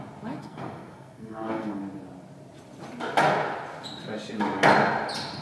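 Squash ball being hit by racquets and striking the court walls as a rally starts, heard as sharp single cracks from a little past halfway, spaced about a second or more apart, with voices underneath.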